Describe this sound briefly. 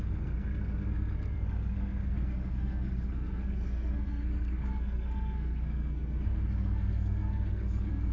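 Volkswagen T4 van engine idling steadily, a low even hum.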